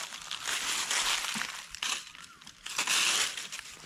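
Dry leaf litter crunching and rustling underfoot and under a metal detector coil sweeping over it, in uneven swells with a short lull a little after two seconds in.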